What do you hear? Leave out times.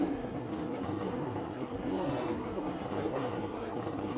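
Interior running sound of a JR East E231 series 800-subseries commuter train at steady speed: an even rumble of wheels on rail with a faint steady tone running through it.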